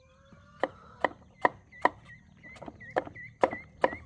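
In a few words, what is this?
chopping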